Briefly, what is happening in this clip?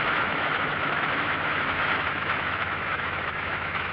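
Yamaha XVS1300A Midnight Star V-twin with a Vance & Hines Pro Pipe 2-into-1 exhaust, running at road speed under heavy wind noise.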